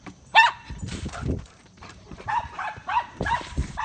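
Dogs barking at each other through a wooden fence: one loud bark about half a second in, then a run of shorter barks in the second half, mixed with dull low thumps.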